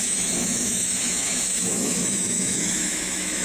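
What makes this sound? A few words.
hiss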